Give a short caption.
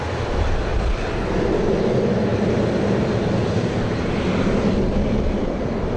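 ATR 72-600's twin turboprop engines running loud as the airliner rolls out down the runway after touchdown.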